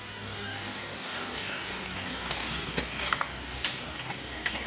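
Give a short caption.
Paper and cardboard being handled.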